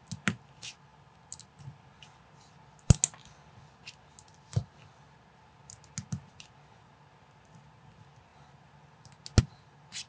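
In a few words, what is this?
plastic bricks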